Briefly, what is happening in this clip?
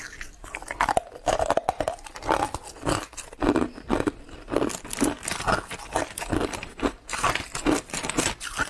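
Hard, clear ice cubes being bitten and chewed by a person: a dense run of crisp cracks and crunches in quick succession as the ice breaks between the teeth.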